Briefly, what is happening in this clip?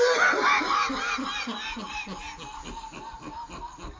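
A man's long coughing fit that sounds like cackling laughter. It opens with a loud strained whoop.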